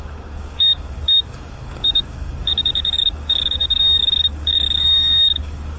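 Metal detector giving a series of high beeps over a metal target: a few short beeps, then a quick stutter, then longer held tones. A steady low rumble runs underneath.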